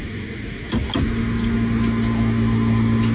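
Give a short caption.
Electric seat-adjustment motor of a GAC Trumpchi ES9 running with a steady low hum as the seat switch is held.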